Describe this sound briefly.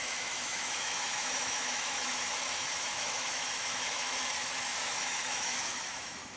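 A 1964 Plymouth Valiant engine idling steadily and cleanly at roughly 700–800 rpm after long storage. Close over the open engine bay it comes with a bright hiss.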